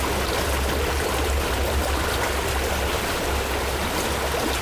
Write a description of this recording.
The Rhone is a majestic river flowing from Switzerland to a place called Delta in the Camargue area. This river is especially known for its urban course in the Rhone valley, marked by an intense industrial activity and an highly developed business using skippers by river. In Franclens village where we were, Rhone river is located upstream of Lyon, not navigable and in the forest. However it's not quiet. Contrariwise, water is dominated by the hydroelectric dams activity ; for us it's the Genissiat dam. During this recording, the Rhone underwent an enormous dump. Water violently leaves the bed. Unlike a filling, this activity establishes considerable turbulences and noise. It's a tormented atmosphere. But, at the heart of nature and although waters are very lively, it's still and always a soothing recording. Le Rhône est un fleuve majestueux prenant sa source en Suisse et débouchant dans le Delta en Camargue.